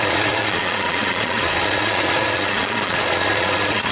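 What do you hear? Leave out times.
Milling machine running with the cutter machining a metal soft jaw: a steady machine hum and cutting noise.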